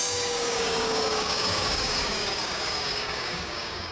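Jet aircraft flying past overhead: a rushing jet noise with a high steady whine and a tone that drops in pitch as it passes, slowly fading away.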